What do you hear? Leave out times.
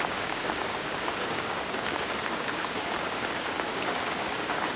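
Heavy rain falling steadily, a dense even hiss with many fine drop ticks.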